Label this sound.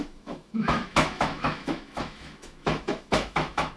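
utensil on pan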